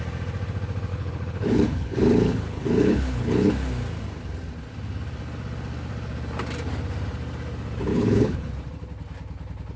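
Arctic Cat quad's engine running just after starting on its freshly cleaned carburetor, revved in four quick surges about one and a half seconds in and once more near the end.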